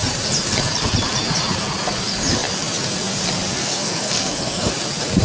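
Insects buzzing in a steady high-pitched drone, with a few faint rustles and taps from someone moving along a tree trunk.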